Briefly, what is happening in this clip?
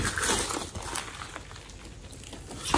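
Glossy slime squeezed, kneaded and stretched by hand in a glass dish, giving many sharp, irregular clicks and pops as air pockets are squished.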